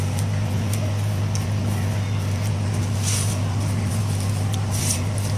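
A steady low electrical-sounding hum, with faint scratchy tearing and clicks as dry coconut husk fibres are pulled off by hand.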